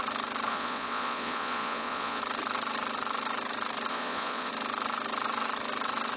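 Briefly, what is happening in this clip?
Film projector running: a steady mechanical clatter and whir.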